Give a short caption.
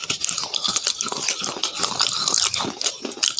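A person biting and chewing crunchy food close to a clip-on microphone: a steady run of sharp, irregular crunches.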